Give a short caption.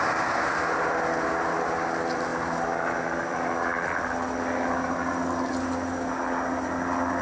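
Police helicopter circling overhead.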